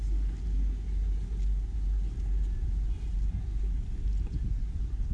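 Loud, steady low rumble aboard a speedboat: the boat's engines running at low speed, mixed with wind on the microphone.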